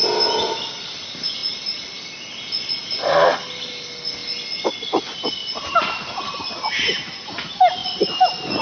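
Football players shouting to each other during play, the loudest shout near the end, with a few sharp knocks of the ball being kicked in between.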